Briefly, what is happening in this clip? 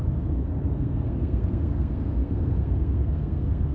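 Steady low rumble of a car's engine and tyres on the road, heard from inside the cabin while driving.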